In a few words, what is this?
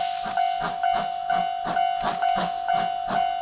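level crossing alarm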